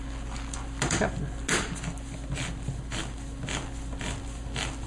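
Old-style handheld can opener cutting around a can lid: a string of short clicks as the key is turned, with one sharp louder click a little under two seconds in.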